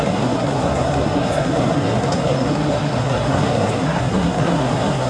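Off-road trial truck's engine running under load at a steady pitch as the truck crawls through mud.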